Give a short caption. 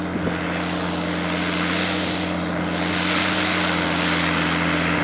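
Fendt 820 Vario tractor's six-cylinder diesel engine running under load as it pulls a Kverneland six-furrow plough through the soil on a slope. It grows steadily louder as the tractor comes closer.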